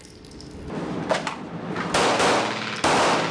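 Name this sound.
handgun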